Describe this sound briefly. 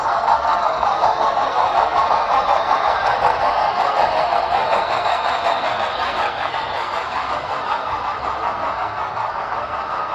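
Model freight train rolling past on the layout's track.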